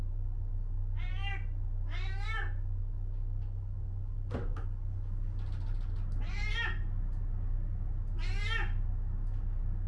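A domestic cat meowing repeatedly: about five drawn-out meows spaced one to two seconds apart, over a steady low hum. A single knock comes about four and a half seconds in.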